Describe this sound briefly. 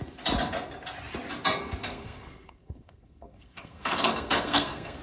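A cat scratching at the litter in a plastic litter tray: two spells of gritty scratching and rustling.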